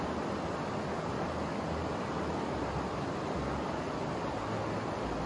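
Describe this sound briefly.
Steady rush of running water, holding an even level throughout with no splashes or other events standing out.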